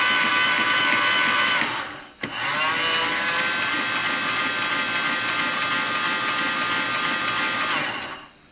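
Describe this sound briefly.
Toy AEG washing machine's small electric motor turning the drum with a steady whine.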